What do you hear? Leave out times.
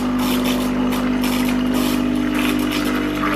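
HiBREW H10A espresso machine's pump running with a steady hum while it dispenses hot water, with a hiss over the hum.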